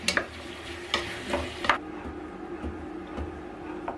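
A wooden spatula stirs chicken and vegetables sizzling in a pot, with sharp knocks and scrapes against the pot. About two seconds in, the sizzle cuts out and the quieter stirring of thick cream stew follows, with a few knocks and a steady hum underneath.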